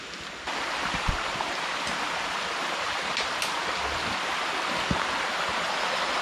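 A small stream running steadily, an even rushing that starts suddenly just under a second in, with a few faint clicks and knocks over it.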